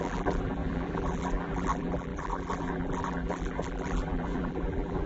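Fine-tip marker writing letters on paper: a quick, irregular run of short strokes as each letter is formed.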